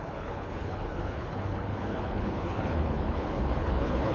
berlin, friedelstraße: vor bar - the city, the country & me: in front of a bar
the city, the country & me: september 10, 2011